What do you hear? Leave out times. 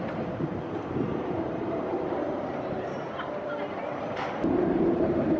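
Steel inverted roller coaster train running along its track.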